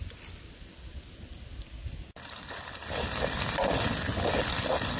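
Lemongrass, chilies and lime leaves sizzling in a steel wok over a wood fire. The metal spatula scrapes and clinks against the pan as they are stirred. The sizzling starts a little before halfway in, after a faint stretch, with two sharp spatula clanks near the end.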